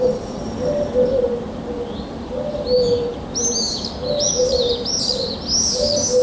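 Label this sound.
dove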